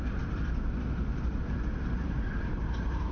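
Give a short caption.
MTR Airport Express train cabin noise while running: a steady low rumble.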